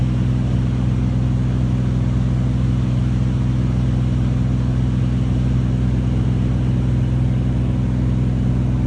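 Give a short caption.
Single-engine light aircraft's piston engine and propeller running steadily in flight, heard from inside the cabin as a constant, even drone.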